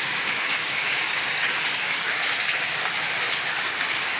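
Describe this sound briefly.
Heavy rain pouring down steadily, a dense, even hiss of rain on the ground and surfaces outside.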